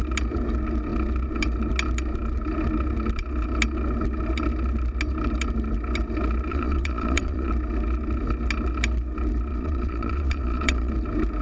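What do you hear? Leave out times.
Handlebar-mounted camera riding on a fixed-gear bicycle over city asphalt. Its microphone picks up a steady, heavy rumble of wind and road vibration through the bike, with a hum over it and frequent small clicks and rattles.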